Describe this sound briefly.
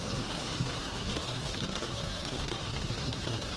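Heavy rain drumming on a car's roof and windscreen, heard from inside the moving car, with a low steady engine hum and tyres hissing through standing water underneath.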